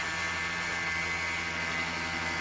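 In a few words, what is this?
aircraft engine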